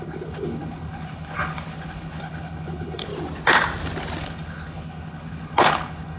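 Domestic pigeons cooing softly, with two sharp snaps about two seconds apart, the first about three and a half seconds in.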